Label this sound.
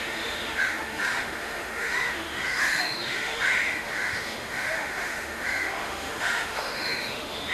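birds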